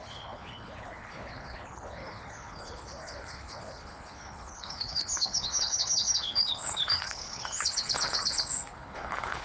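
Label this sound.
songbird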